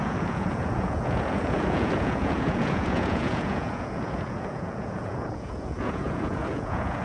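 Wind buffeting the microphone of a moving bike, a steady low rumble that eases a little for a moment late on.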